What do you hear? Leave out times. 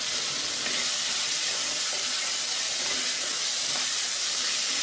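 Diced vegetables frying in oil in a clay pot with a steady sizzle, stirred with a wooden spatula.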